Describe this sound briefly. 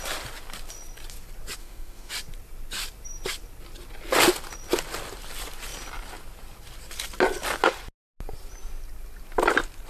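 Dry leaf litter and palm fronds rustling and crunching underfoot and under hand while a wooden chopping board is set down on the fronds. Scattered sharp knocks stand out.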